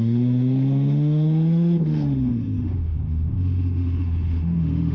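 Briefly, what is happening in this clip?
2001 Ford AU Falcon drift car's engine and exhaust on the move. It revs up through the gears.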